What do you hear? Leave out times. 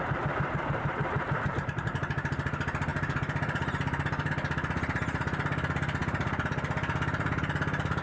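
Small boat engine of a motorized outrigger running steadily under way.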